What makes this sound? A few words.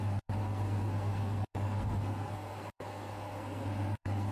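hum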